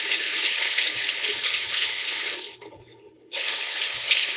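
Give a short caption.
Tap water running into a sink.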